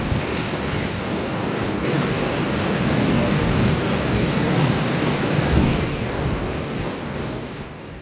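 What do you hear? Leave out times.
Gale-force cyclone wind with heavy rain.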